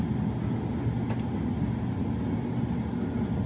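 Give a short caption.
Steady low rumble of background noise, unchanging throughout.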